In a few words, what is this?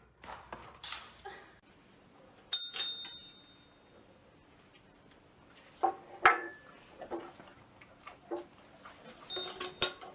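service bell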